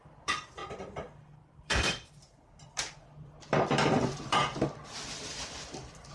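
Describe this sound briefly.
A series of sharp knocks and clinks.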